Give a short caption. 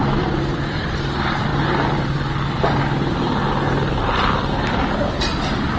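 Distant police helicopter in flight, heard as a steady low drone, with faint background noise swelling and fading over it.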